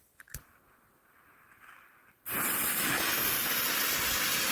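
Two sharp clicks of a jet lighter. About two and a half seconds in, the smoke bomb's fuse catches and a steady hiss starts abruptly.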